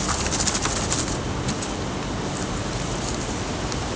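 Paper raffle tickets rustling and crinkling as they are handled, a quick run of small crackles in the first couple of seconds, then only a faint steady hiss.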